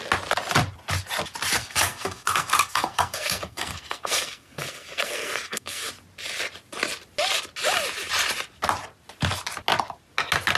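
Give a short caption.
Packing handling sounds: fabric organizer bags and a cosmetic pouch unfolded, zipped and set down on a wooden floor, with rustling, scraping and many soft thuds and clicks.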